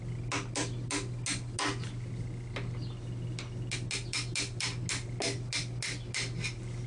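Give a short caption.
Hammer tapping a steel punch to drive out the governor pin of a Hercules 2½ HP hit-and-miss engine: a few sharp metal taps.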